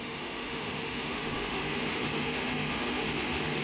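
Steady room noise: an even hiss with a low, steady hum underneath, and no other events.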